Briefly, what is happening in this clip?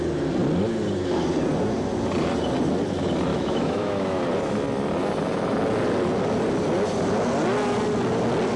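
Several 250 cc two-stroke superkart engines running and revving at once, their pitches rising and falling over one another.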